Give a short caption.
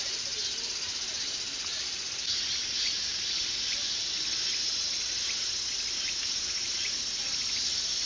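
A high-pitched chorus of summer insects.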